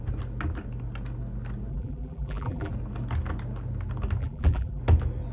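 Computer keyboard being typed on in irregular clicks, with a couple of louder keystrokes near the end, over a steady low electrical hum.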